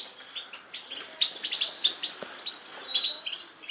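European goldfinch singing in an aviary: quick runs of short, high chirps and twitters.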